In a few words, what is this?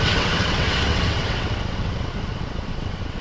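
diesel locomotive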